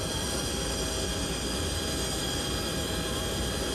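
Steady apron machinery noise around a parked Boeing 737 being refuelled: a continuous low rumble with several steady high whining tones over it.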